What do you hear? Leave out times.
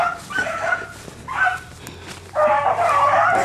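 A pack of rabbit hounds baying as they run a rabbit, many voices overlapping in full cry.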